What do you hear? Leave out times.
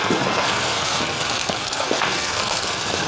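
Small firework spewing sparks: a steady hiss with scattered sharp crackles.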